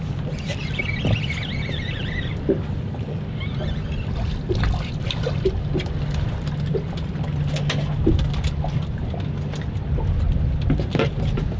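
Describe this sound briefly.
Fishing boat on open water: a steady low engine hum with water slapping and trickling around the hull. Scattered short clicks and knocks come on top.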